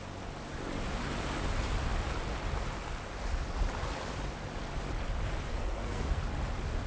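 Rough open-sea waves and the boat's wake rushing and breaking, with wind buffeting the microphone as a heavy, uneven rumble.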